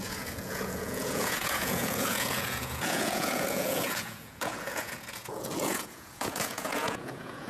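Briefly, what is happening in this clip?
Skateboard wheels rolling over rough, cracked asphalt, broken again and again by sharp clacks and impacts of the board.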